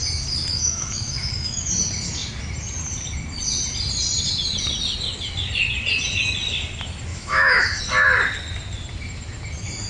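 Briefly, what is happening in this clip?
Outdoor ambience of birds chirping and calling.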